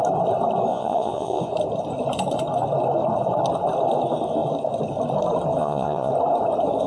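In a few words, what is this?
water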